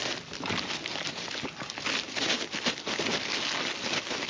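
Plastic bags and a mesh onion sack rustling and crinkling as gloved hands dig through them, a dense, rapid crackling rustle.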